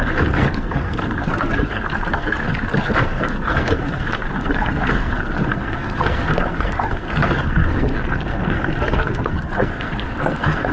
Chania, Crete, underwater
another spot for my hydrophone